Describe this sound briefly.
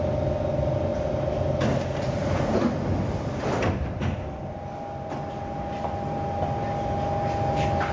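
SMRT C151 metro car standing at a platform.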